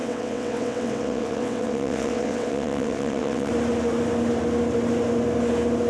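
Boat engine droning steadily, heard from on board: a constant, even-pitched hum over a steady rushing noise, growing slightly louder.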